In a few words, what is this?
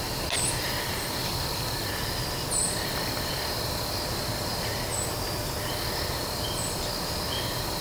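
ambience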